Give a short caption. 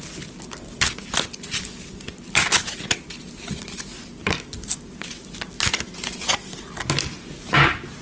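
A tarot deck being shuffled by hand: scattered soft slaps and rustles of cards sliding against each other.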